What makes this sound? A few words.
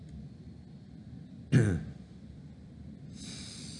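cough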